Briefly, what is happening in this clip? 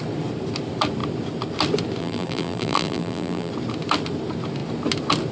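About seven sharp clicks and taps, spaced unevenly, as a small part is worked into the servo pocket of a fiberglass model glider fuselage to hold the servo in place, over a steady low hum.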